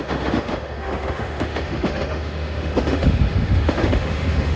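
Single-car diesel railcar passing slowly, with a steady low engine drone and repeated clacks of its wheels over the rail joints. The drone grows louder about three seconds in.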